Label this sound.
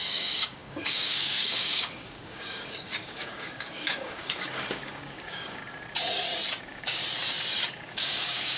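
spray can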